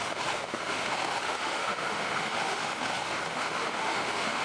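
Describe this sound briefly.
Diesel engine of a tractor-based log grab loader running steadily under load.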